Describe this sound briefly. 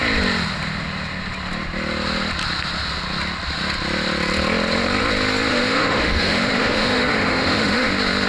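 Motocross bike engine heard from on board, revving up and down as the rider works the throttle and gears.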